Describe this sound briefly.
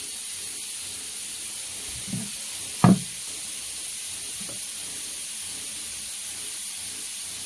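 A steady high hiss that steps up and down in level a few times.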